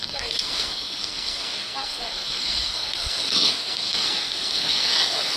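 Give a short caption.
Skis scraping and hissing over packed snow.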